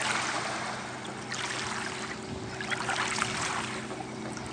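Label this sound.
water lapping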